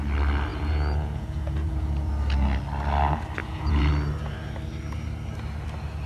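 Wind gusting across the phone's microphone, a deep buffeting rumble that swells and drops. Under it is a faint steady whine from the Durafly T-28 model warbird's electric motor and propeller as it flies its landing approach.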